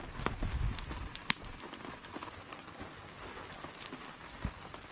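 Footsteps thudding on dirt as someone walks up to a campfire, with a few sharp clicks, over a steady patter of light rain.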